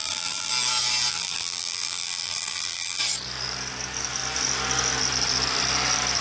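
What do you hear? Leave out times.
Angle grinder grinding down a fresh weld on a steel railroad switch point, its motor pitch dipping and recovering as it is pressed into the metal. It runs continuously.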